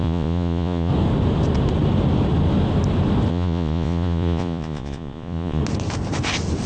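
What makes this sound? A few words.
car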